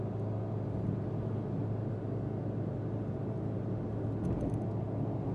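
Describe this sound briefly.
Car engine and road noise heard from inside the cabin as the car accelerates.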